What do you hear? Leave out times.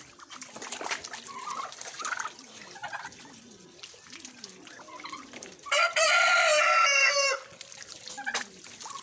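Farmyard chickens clucking.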